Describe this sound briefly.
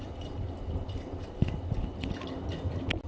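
Miele W5964 washing machine running its maintenance programme with an empty drum: water sloshing and dripping inside the turning drum, over a low rumble.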